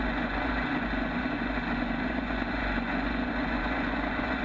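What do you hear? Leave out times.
Longtail mud motor's engine running steadily at speed, driving the long shaft and prop through shallow water.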